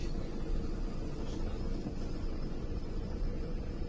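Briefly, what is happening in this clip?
LiAZ-5292.22 city bus driving, a steady low engine and road rumble heard from inside the cabin.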